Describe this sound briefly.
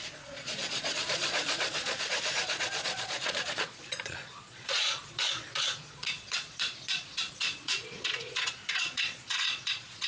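A garlic clove being grated on a fine metal rasp grater.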